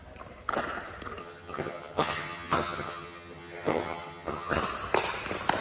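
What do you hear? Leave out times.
Pickleball paddles hitting a plastic ball during doubles rallies: sharp pops at irregular intervals over a background of voices in an indoor hall.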